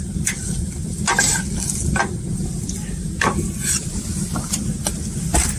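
Wooden spatula scraping and knocking against a frying pan as a pancake is turned: several sharp taps over a steady low hum.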